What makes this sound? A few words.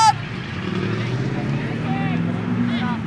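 engine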